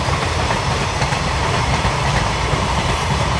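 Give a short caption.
Container freight wagons rolling past close by: a steady, loud rumble of steel wheels on rail with rapid clickety-clack from the rail joints.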